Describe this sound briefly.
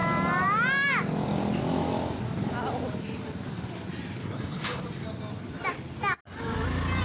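Steady low rumble of a passenger vehicle's engine heard from on board.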